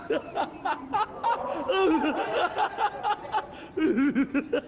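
People laughing hard in repeated bursts, mixed with shouted voices.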